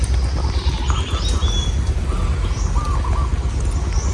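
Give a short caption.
Birds chirping and singing, many short calls through the whole stretch, over a steady low rumble, with a few scattered sharp clicks.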